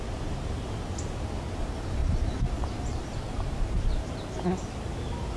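Open-field ambience: a steady hiss with a low rumble, a faint insect buzz, and scattered short high chirps. A thump about two seconds in.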